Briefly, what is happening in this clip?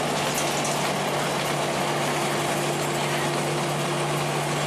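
Cummins ISC diesel engine of a 2002 Blue Bird CS transit bus running steadily: a constant low drone over an even rushing hiss.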